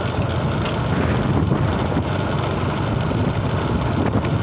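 Wind buffeting the microphone on a moving motorcycle, with the bike's engine running underneath as a steady low rumble.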